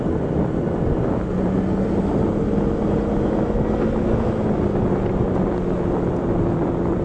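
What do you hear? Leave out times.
Motorcycle engine running under way, its note rising and falling with the throttle several times, under a steady rush of wind on the microphone.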